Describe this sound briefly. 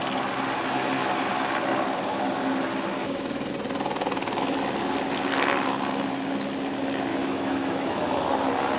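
Helicopter running close by.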